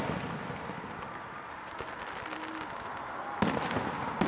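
Aerial firework shells bursting: the rumble of a burst dies away at first, then two sharp bangs come less than a second apart near the end, each trailing off in a rolling echo.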